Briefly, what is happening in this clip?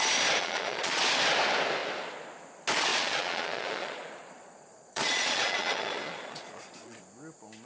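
Smith & Wesson M&P 10mm semi-automatic pistol firing a string of more than a dozen loud shots.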